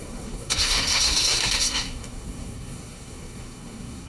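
Beechcraft Musketeer's electric starter briefly cranking the engine for about a second with an even, rapid beat, followed by a lower steady hum. The fuel tanks are empty, so the engine turns over without firing.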